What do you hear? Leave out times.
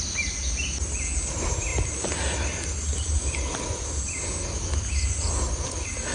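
Dusk insect chorus.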